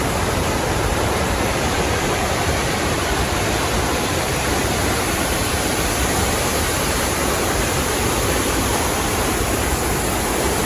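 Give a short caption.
Athirappilly Falls, a large waterfall pouring over a rock face: a steady, unbroken rush of falling water.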